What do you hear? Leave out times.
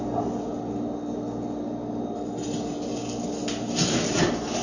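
A sharp kitchen knife cutting through a slab of crispy puffed-rice and marshmallow bar on a wooden cutting board.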